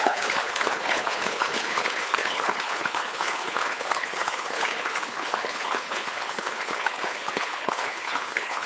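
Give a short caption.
Audience applause, many hands clapping steadily.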